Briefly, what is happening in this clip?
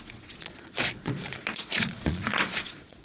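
Glossy slime being pressed and squeezed by hand: irregular sticky clicks and pops.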